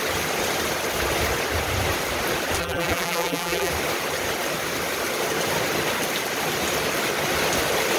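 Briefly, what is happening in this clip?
Heavy rain falling steadily on garden plants, roofs and paving: a dense, even hiss with no letup.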